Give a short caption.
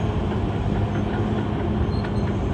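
CAT D6R XL crawler bulldozer's diesel engine running hard as the dozer pushes brush and felled trees.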